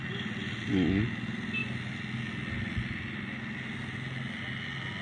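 A small engine running steadily at an even pitch. About a second in, a short vocal sound rises above it.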